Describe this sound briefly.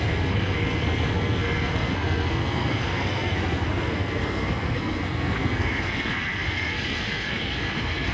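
Amtrak Superliner passenger cars rolling past on the rails, a loud and steady rolling rumble.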